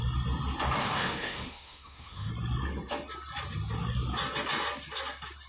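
Bulldozer working: a low, pulsing engine rumble with metallic clanking and rattling, loudest in two rough bursts about a second in and again near the end.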